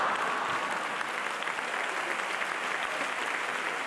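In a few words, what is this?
audience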